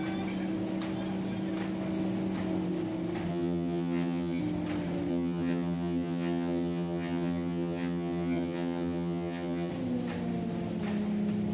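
A corrugated-cardboard sheet cutter and stacker line running: a steady machine hum of several motor tones that shift in pitch now and then, with light regular knocks about every two-thirds of a second.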